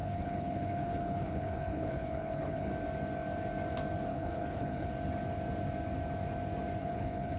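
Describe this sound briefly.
Front-loading Privileg ProComfort 84614 washer-dryer washing, its drum turning laundry through water with a steady motor hum and whine.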